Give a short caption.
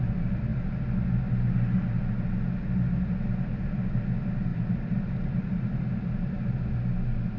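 Steady engine and road noise of a car driving at a constant speed, heard from a dashcam inside the cabin.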